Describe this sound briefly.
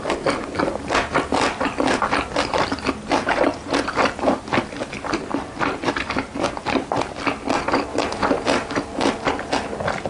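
Close-miked chewing of kimchi and boiled pork.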